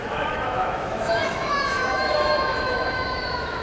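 Long drawn-out shouting from spectators in the arena: high voices held for about three seconds, swelling about a second in and fading near the end.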